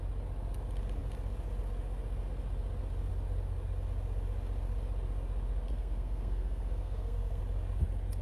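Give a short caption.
Semi truck's diesel engine idling, a steady low rumble heard from inside the cab.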